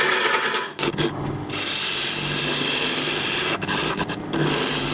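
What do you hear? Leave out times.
Wood lathe spinning a dry end-grain bowl blank while a gouge cuts into it: a steady scraping over the lathe's motor hum.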